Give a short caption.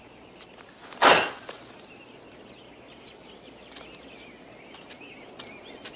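Birds chirping faintly in the background.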